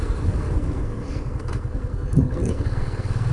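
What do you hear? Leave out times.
Motorcycle engine running under a rider on the move, its pitch rising as the bike picks up speed, with road and wind noise.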